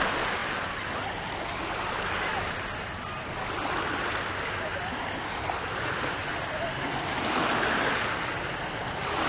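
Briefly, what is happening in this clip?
Small lake waves lapping and washing at the shoreline, rising and falling in gentle, uneven swells.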